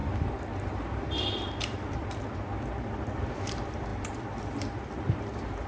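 Fingers mixing rice and chicken curry on a plate, soft wet squishing, with chewing and a few sharp little mouth clicks.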